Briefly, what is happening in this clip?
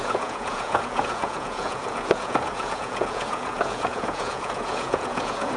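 12¼-inch-gauge steam locomotive Naomi (Exmoor Steam Railway, 2002) running along the line, a rapid steady chuffing mixed with wheels clicking and clattering on the track.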